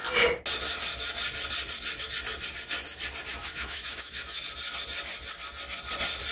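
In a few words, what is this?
file and sandpaper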